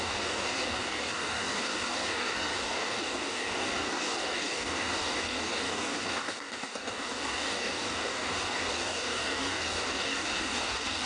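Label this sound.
passenger train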